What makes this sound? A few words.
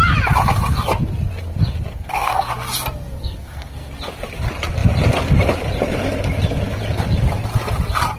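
animal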